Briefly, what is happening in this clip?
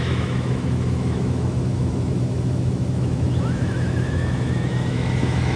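Traxxas Slash 4x4 RC truck's electric motor on a 3S battery, whining in repeated runs whose pitch rises as it accelerates and falls as it backs off.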